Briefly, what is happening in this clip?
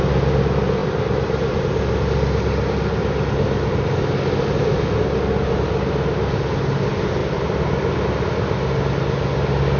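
A steady low mechanical drone from distant machinery, with its hum coming and going, mixed with wind noise on the microphone.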